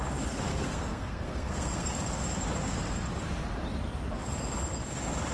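Steady outdoor city traffic rumble, with a thin high-pitched whine that comes and goes a few times.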